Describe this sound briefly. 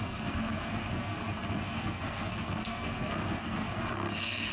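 Wind rushing over the microphone and the tyres of a road bike rolling on the bridge deck, with short knocks as the wheels cross the joints in the deck.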